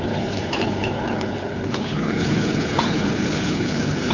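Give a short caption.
Steel ladle stirring and scraping in a wok, with food sizzling, over the steady rush of a commercial gas wok burner.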